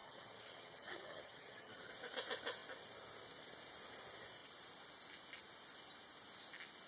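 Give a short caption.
Rainforest insect chorus: a steady, high-pitched buzzing drone with a fast pulse.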